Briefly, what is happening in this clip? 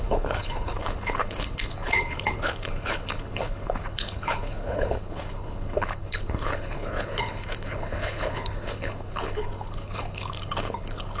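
Close-up mouth sounds of eating chicken-offal pho: steady chewing and crunching of crisp chicken gizzard and fresh herbs.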